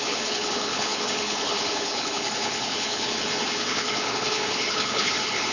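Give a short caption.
Large circular saw blade of a steam-powered sawmill ripping through a log with a steady rasping hiss.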